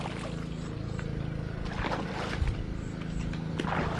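Steady low drone of a boat's engine running, with a few short sharper noises about two seconds in and again near the end.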